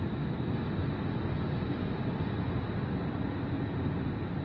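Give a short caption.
Steady road and engine noise from inside a moving car's cabin.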